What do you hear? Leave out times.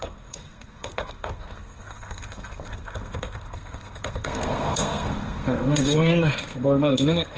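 Metal spoon clinking and scraping against a glass measuring cup as liquid plastisol is stirred with white colorant mixed in, in irregular sharp clinks.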